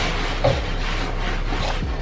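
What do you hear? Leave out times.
Styrofoam packing scraping and rubbing against the inside of a cardboard box as it is worked loose.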